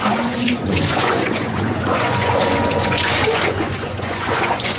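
Water splashing and dribbling as a wet towel is washed by hand on a wet concrete floor, with several short slaps and splashes among a steady trickle.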